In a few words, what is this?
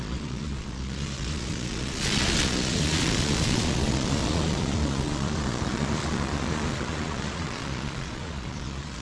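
surf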